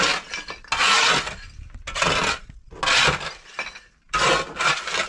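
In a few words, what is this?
shovel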